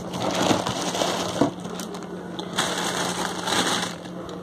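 Cardboard packing box being handled, its flaps and packing rustling and scraping in two spells of about a second each.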